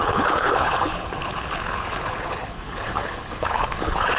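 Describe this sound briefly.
A hooked smallmouth bass splashing at the water's surface as it is fought in to the bank.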